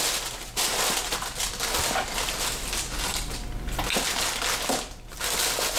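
Plastic snack wrappers and tissue paper crinkling and rustling as they are handled and rummaged through, nearly continuous with a few short pauses.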